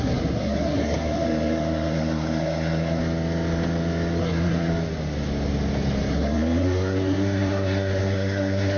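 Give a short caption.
Engine of a 2014 Arctic Cat side-by-side UTV running under throttle on a dirt trail, holding a steady pitch.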